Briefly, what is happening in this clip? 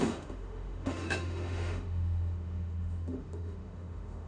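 Metal fork clinking against a glass bowl and a small pan as instant noodles are stirred and lifted from the cooking water.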